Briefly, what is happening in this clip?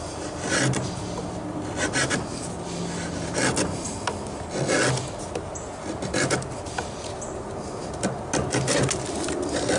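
A Glock field knife's blade, its point jammed into a wooden board, shaving a wooden stick drawn along its edge.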